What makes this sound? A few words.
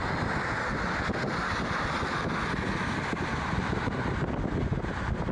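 car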